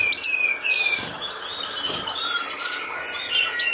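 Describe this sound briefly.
Caged songbirds singing: rapid trills of short repeated notes, each run held at one pitch before switching to another, with scattered chirps.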